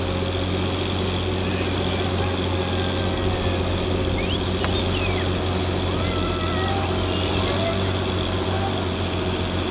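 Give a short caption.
Large tracked excavator's diesel engine running under hydraulic load.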